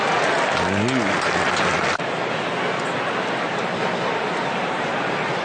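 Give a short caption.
Ballpark crowd murmur on a baseball broadcast.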